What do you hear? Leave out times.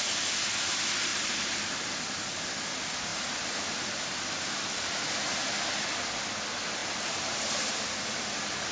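Ceccato Hydrus Tech rollover car wash gantry at work, its large spinning wet brushes scrubbing a van under water spray: a loud, steady, dense hiss with a faint machine hum underneath.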